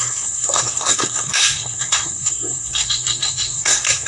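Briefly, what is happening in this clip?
Pole sickle chopping at oil palm fronds high in the tree: a scattered series of sharp chops and knocks.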